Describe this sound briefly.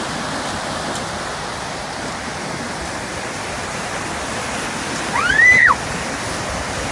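Surf breaking and washing up a stony beach: a steady rush of waves.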